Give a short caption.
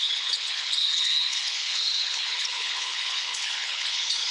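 Steady din of a large sports hall with several volleyball games going at once, with short shoe squeaks on the court and the odd sharp ball hit standing out.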